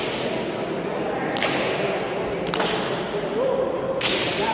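Basque pelota rally: four sharp smacks of the hard ball against the frontón wall, floor and players' strikes, about one every second to second and a half, each ringing in the large hall, over a low murmur of spectators.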